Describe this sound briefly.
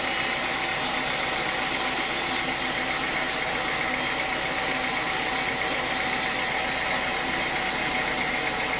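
Band sawmill running, its band blade sawing lengthwise through a teak log: a steady mechanical whine with a constant high tone.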